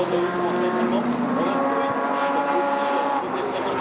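A car engine running at fairly steady revs, its pitch shifting briefly up and down a few times.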